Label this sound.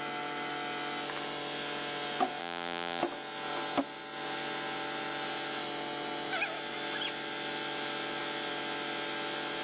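hum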